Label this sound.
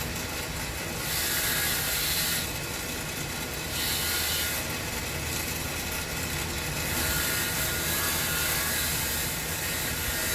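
bench grinder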